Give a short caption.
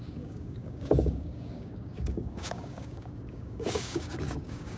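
Handling noises in a plastic fishing kayak: knocks and rattles of the rod and gear against the hull.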